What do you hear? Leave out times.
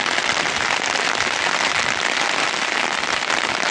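Steady rain pattering on a surface, a dense even hiss of fine drops.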